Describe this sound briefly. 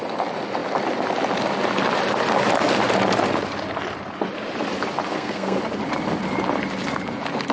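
Tyres of a Porsche Cayenne Turbo crunching and crackling over a loose gravel dirt track, with the twin-turbo V8 running at low revs as a faint steady hum underneath.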